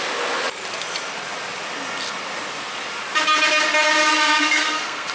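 A vehicle horn blows once, a steady note held for about a second and a half a little past halfway, over a constant hum of street noise.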